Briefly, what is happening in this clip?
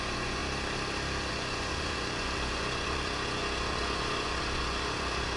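Mokai motorized kayak engine running steadily under way.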